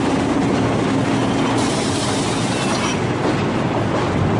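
Subway train running through a station: a steady rumble and clatter of wheels on rail with a low motor hum.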